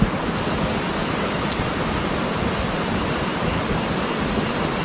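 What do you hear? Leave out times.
Steady rush of a river, with a scattering of sharp crackles and pops from firewood burning in a metal fire bowl.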